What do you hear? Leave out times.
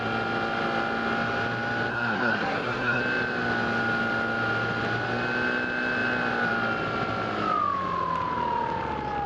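Electric RC plane's brushless HeadsUpRC 4248 outrunner motor and 13x6.5 APC propeller, heard from the cockpit, giving a steady pitched whine.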